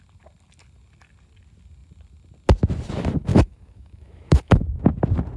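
Muffled thumps and rustling from the microphone brushing and bumping against a small dog's fur as the dog moves right up against it, loud and irregular from about two and a half seconds in.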